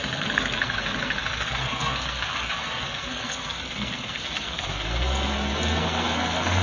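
Mitsubishi Colt Diesel dump truck's diesel engine running under load as the truck pulls out of soft soil and drives off. The engine note grows louder about four and a half seconds in.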